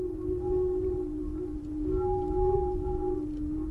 Portesham, Dorset, UK - Singinggate
Recording of wind blowing through open ends of steel tubes in farm gate. SDRLP project funded by The Heritage Lottery Fund